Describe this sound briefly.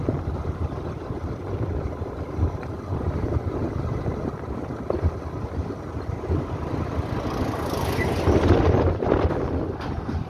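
Wind buffeting the microphone over the running of a motorbike ridden along a road, with a low steady rumble.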